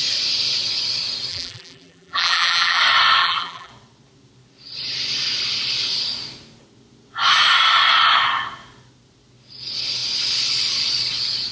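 A woman taking deep yoga clearing breaths: a long inhale of about two seconds, then a louder exhale that starts suddenly, repeating about every five seconds, giving three inhales and two exhales.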